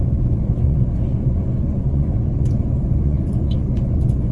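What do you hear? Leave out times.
Close-up chewing and biting of fried chicken, with many small, irregular crunching and mouth clicks, over a steady low hum inside a car.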